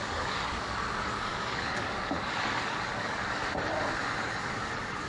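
Beaten eggs sizzling on a hot griddle at about 400 degrees, a steady hiss as they spread across it. Two light knocks come through, a small one just past two seconds in and a sharper one near four seconds.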